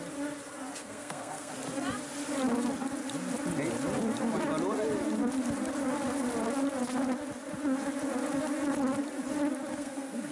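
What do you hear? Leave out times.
A honeybee colony buzzing in an opened wooden hive box.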